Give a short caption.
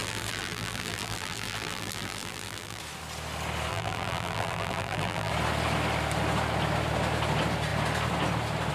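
Engine running steadily: a deep, even drone under a loud hiss.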